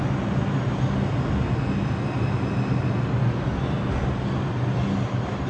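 R142 subway train running with a steady low hum and rumble, easing a little near the end.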